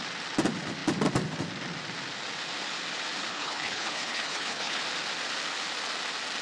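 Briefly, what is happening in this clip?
Aerial firework shells bursting over a steady hiss.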